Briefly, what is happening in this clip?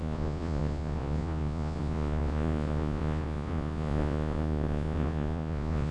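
Wind buffeting the microphone of a camera on a moving vehicle, over a steady low rumble from the vehicle driving on a dirt road.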